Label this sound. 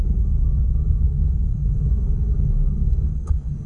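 rumble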